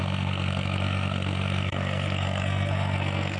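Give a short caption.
Tractor engine running with a steady deep note.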